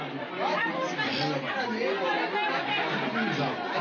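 Several people talking over one another at once, a steady babble of overlapping voices with no one voice standing out.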